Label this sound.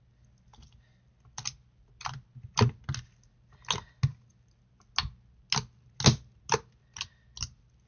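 slime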